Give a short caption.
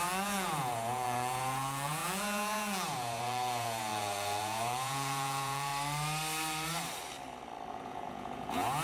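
Chainsaw cutting into a palm tree trunk, its engine pitch swinging up and down as the chain bites, easing back to a lower idle several times.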